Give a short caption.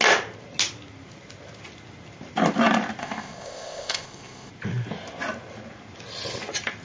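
A raw whole chicken being cut up with a knife on a metal tray: irregular sharp cracks and clicks of the blade going through joints and knocking the tray, with quieter scraping and rustling between.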